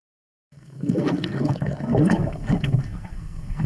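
Water sloshing and splashing with small drips, starting suddenly about a second in after total silence.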